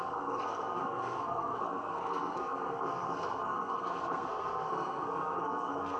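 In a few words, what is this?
noise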